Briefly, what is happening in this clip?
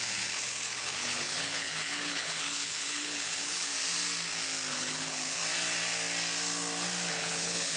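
Modified two-wheel-drive pulling truck's engine running wide open as it drags a weight-transfer sled, its note wavering up and down throughout, over a loud hiss of exhaust and spraying dirt.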